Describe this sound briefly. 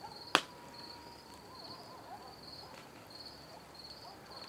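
Night ambience of crickets chirping in a steady, even pulse.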